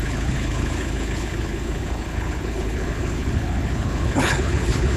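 Iveco Daily van's engine idling steadily, with a brief scuffing sound about four seconds in.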